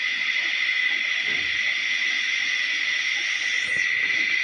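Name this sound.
hiss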